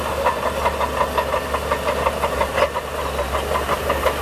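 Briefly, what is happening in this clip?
Heavy diesel earthmoving machinery running steadily.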